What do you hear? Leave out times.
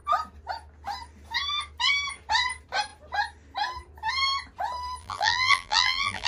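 Three-week-old Carpathian Shepherd puppies whining.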